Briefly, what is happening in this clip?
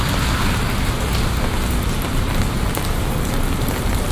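Rain pattering on an umbrella: a steady hiss with many sharp drop clicks over a low city rumble.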